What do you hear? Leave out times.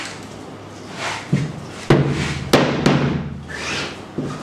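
A screen-printing frame being handled on a fabric-covered table: soft rustling and shuffling.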